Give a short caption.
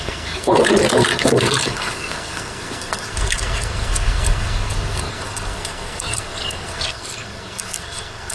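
Hand potato peelers scraping skins off raw potatoes: a string of small scrapes and clicks.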